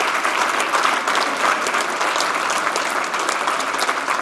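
A large audience applauding, many hands clapping at once in a dense, steady patter.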